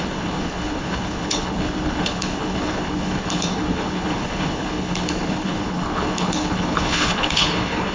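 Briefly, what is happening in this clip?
Typing on a computer keyboard.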